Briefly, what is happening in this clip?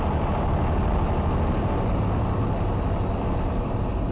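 Detroit Diesel Series 60 12.7-litre inline-six diesel in a coach, running loud and steady under way.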